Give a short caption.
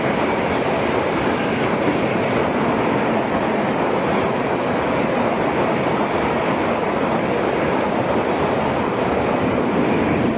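Steady, loud rush of the 12434 Chennai Rajdhani Express's LHB passenger coaches running past at speed close by: wheel-on-rail noise and rushing air, partly buffeting the microphone.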